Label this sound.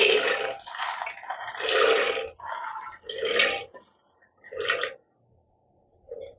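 pouring peas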